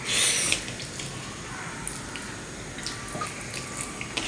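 Soft wet eating sounds: chewing a mouthful of rice and sea fish curry eaten by hand, with small squishes and clicks as fingers mix rice and curry on a steel plate.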